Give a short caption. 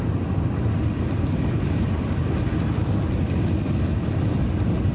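Steady road noise inside a car cruising on a highway: engine and tyre noise with wind, holding an even level throughout.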